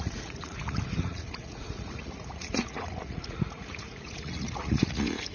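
Shallow muddy water sloshing and trickling as someone wades through it and feels around in the mud by hand, with a few small splashes.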